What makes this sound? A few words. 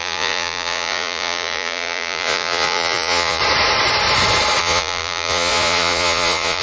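baby, hair dryer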